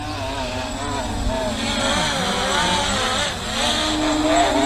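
MJX Bugs 3 quadcopter's brushless motors and propellers whining in flight, several tones wavering up and down and weaving past each other as the throttle and attitude change, loudest near the end.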